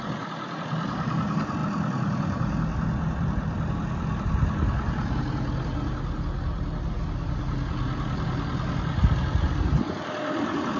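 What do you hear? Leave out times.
Ford F-350 Super Duty truck engine idling steadily.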